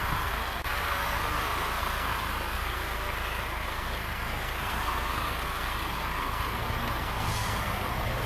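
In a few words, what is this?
road traffic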